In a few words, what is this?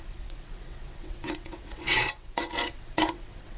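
pliers on metal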